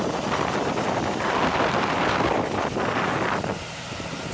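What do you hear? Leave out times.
Semi tractor's Cummins ISX 14.9-litre inline-six turbo diesel running as the truck drives past on gravel.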